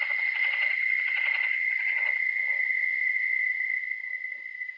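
Audio file playback of a steady high-pitched tone with a rapid, rough pulsing noise around it. It sounds loud at first and fades from about three and a half seconds in.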